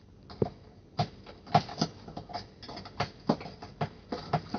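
A metal spoon stirring thickening glue slime in a plastic tub: faint, irregular clicks and taps of the spoon against the tub, about three a second.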